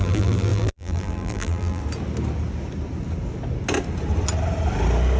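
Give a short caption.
Stainless-steel exhaust pipes clink and knock as they are packed into a scooter's under-seat storage, over a low engine rumble.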